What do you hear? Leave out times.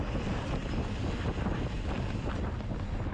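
Wind buffeting the microphone of a mountain biker's race camera, a loud steady rumble, with the bike's tyres and frame rattling over rough trail as a fast run of small knocks.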